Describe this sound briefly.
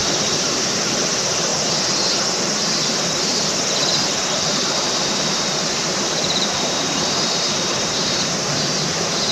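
A steady evening chorus of insects in a rice field: a continuous high-pitched trilling drone, with shorter pulsed calls coming and going over it.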